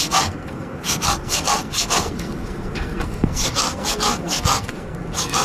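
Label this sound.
scraping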